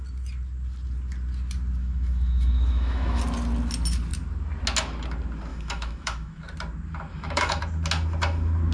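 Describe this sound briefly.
Hand tools and small metal parts clicking and clinking on the engine in quick, irregular taps.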